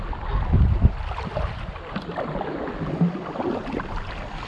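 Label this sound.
kayak paddling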